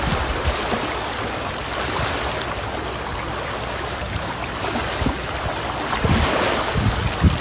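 Choppy lake water lapping and washing against shoreline rocks in a steady wind, with gusts buffeting the microphone near the end.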